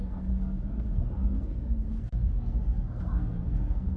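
Busy city street ambience: a steady low rumble of traffic with a car engine close by, and passers-by talking.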